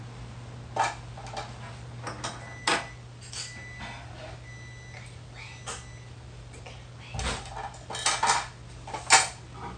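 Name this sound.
handling candy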